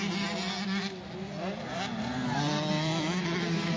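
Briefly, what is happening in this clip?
Several motocross bike engines racing on a dirt track, revving up and down as the bikes pass.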